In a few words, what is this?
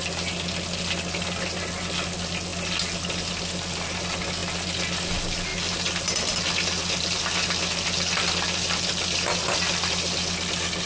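frying fish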